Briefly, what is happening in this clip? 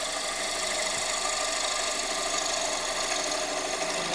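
Bowl gouge cutting into the inside of a large wooden bowl spinning on a wood lathe, a steady loud hiss of wood being sheared into shavings over the lathe's running hum, as the bowl's hollow is cut deeper.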